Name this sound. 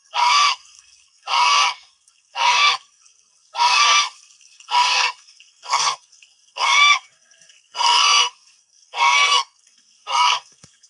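goose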